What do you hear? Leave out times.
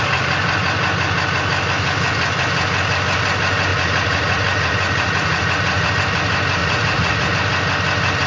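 Truck engine idling steadily.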